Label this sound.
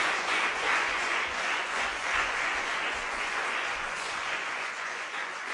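applause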